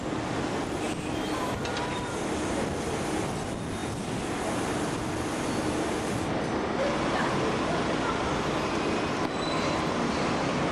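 Trolleybus driving past in city street traffic: a loud, steady wash of road noise, with a few faint thin tones in the later part.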